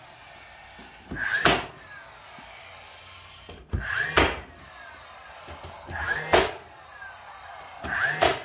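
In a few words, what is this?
nail gun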